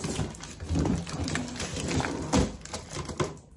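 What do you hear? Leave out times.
Cardboard box being handled: scattered rustles, taps and sharp clicks as hands work on its surface.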